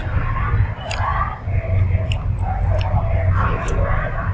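A person chewing a soft, chewy sweet cake close to the microphone, with wet mouth clicks every second or so, over a steady low rumble.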